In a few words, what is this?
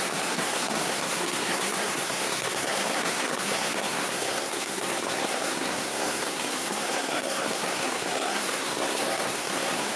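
water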